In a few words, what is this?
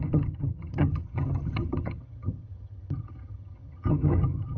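fish splashing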